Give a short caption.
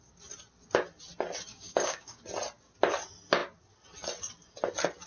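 A spatula spoon stirring sticky bread dough in a glass mixing bowl.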